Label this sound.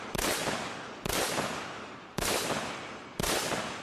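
rifle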